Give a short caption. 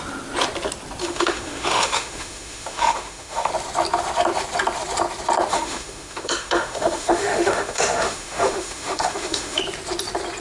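Screwdriver and pliers prying and scraping at the charred wiring and casing of a burned electric unicycle: irregular metal clicks and knocks, with stretches of scraping and rustling as parts and wires are worked loose.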